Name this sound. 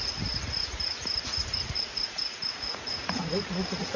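insect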